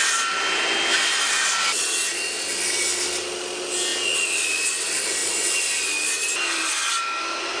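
Two circular saws, an old Porter-Cable and an old Ryobi, running and cutting wood as they make a row of shallow depth cuts across clamped lumber, their whine shifting in pitch as they go.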